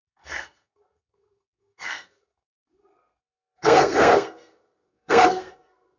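A Dogo Argentino barking. Two soft huffs come first. Then, from about three and a half seconds in, loud barks: a quick pair, another a second later, and one more starting at the very end.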